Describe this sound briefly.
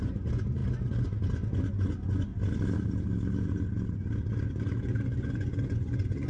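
Plymouth Barracuda's V8 exhaust running steadily with a low, even rumble, with a thin steady high whine above it.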